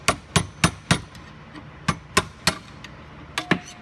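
Hammer blows on a long steel rod used as a drift, driving the cut-through shell of a worn bushing out of a Honda control arm held in a vise. Sharp metallic strikes come in a run of five at about three a second, then a pause, three more, and two more near the end.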